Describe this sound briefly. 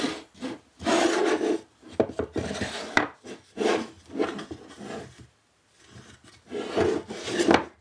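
Plywood birdhouse panels handled and fitted together by hand: wood sliding and rubbing against wood, with scattered light knocks and taps as the pieces are set in place.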